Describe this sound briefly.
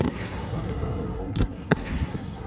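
Aerial firework shells bursting overhead in a rapid, near-continuous barrage: many sharp bangs and crackles overlapping, with a few brief lulls.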